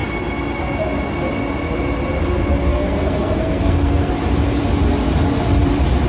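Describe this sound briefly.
A Seoul Line 3 GEC chopper-control electric train pulling out of the station. Its traction motors whine and rise in pitch as it accelerates, while the wheel and rail noise grows louder.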